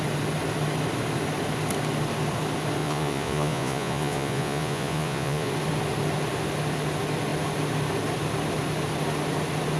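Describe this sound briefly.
Jet airliner's engines idling, heard inside the cabin as a steady hum with a constant low drone while the aircraft holds on the runway before take-off.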